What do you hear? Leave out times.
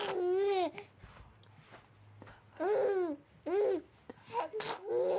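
Baby laughing and babbling in several short bursts, the pitch sliding up and down.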